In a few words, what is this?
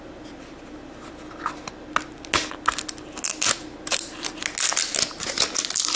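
plastic wrapper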